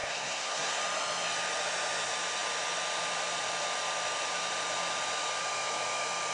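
Handheld blow dryer running steadily, drying lace spray to set a wig's lace: an even rush of air with a thin steady whine, switched off abruptly near the end.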